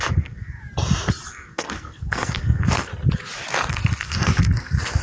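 Footsteps on stony, dry ground: irregular scuffs and clicks of stones underfoot, busier in the second half.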